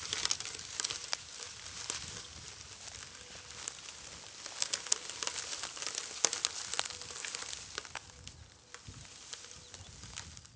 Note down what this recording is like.
hauling my bike over a patch of dried grass, branches and stalks